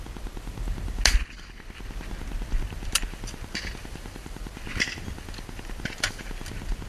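A single loud shotgun shot about one and a half seconds in, followed by a few much fainter clicks.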